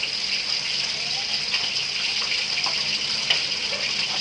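Kitchen knife slicing fried tofu on a plastic cutting board, with a few light taps of the blade on the board, the sharpest about three and a half seconds in, over a steady hiss.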